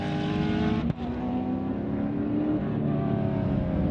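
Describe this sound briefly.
Sports sedan race cars at racing speed, their engines rising and falling in pitch through gear changes and corners.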